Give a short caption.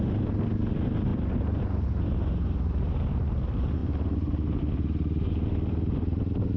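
Kawasaki Ninja 400's parallel-twin engine running while the motorcycle is ridden, heard from the rider's position.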